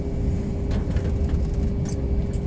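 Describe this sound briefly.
Airbus A320 cabin noise on the ground: a steady low rumble with a constant hum, and a few faint clicks.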